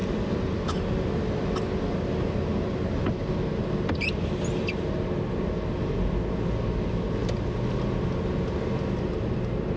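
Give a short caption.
Steady engine and tyre rumble from inside a car driving on a wet road, with scattered sharp ticks.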